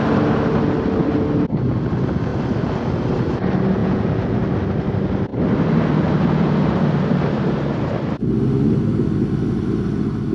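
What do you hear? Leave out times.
Air-cooled inline-four motorcycle engine running on the road, with wind and road noise.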